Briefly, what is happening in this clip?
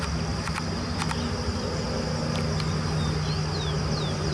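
Steady chorus of insects trilling without pause, over a low, steady hum of a distant engine, with a few faint clicks.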